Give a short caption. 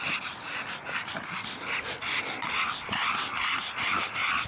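Two dogs play-fighting.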